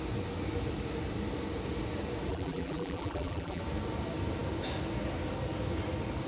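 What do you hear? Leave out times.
MTR M-Train electric multiple unit heard from inside the carriage, running and picking up speed: steady wheel and running noise under a faint rising traction-motor whine, growing gradually louder.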